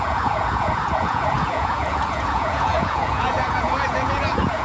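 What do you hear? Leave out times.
An emergency-vehicle siren sounds continuously in a fast warbling yelp.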